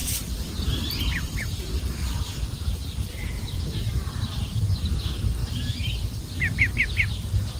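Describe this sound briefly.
Ducklings peeping: short runs of quick, high chirps that come and go.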